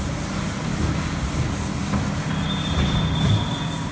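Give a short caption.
Chalkboard being wiped clean with a duster, a dry rubbing across the board.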